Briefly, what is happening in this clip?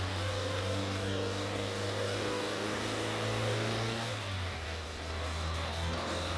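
Air-cooled Volkswagen Beetle flat-four engine running under load on a chassis dyno.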